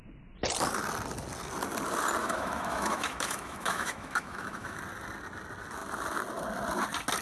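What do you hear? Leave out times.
Skateboard wheels rolling on rough asphalt, broken by repeated sharp cracks of the tail popping and the board landing.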